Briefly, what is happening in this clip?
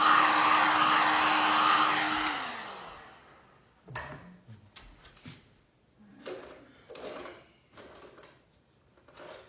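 Heat gun blowing steadily over freshly poured epoxy resin, its fan motor humming at a steady pitch.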